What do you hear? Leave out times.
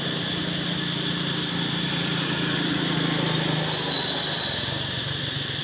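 Steady high insect chorus droning without a break.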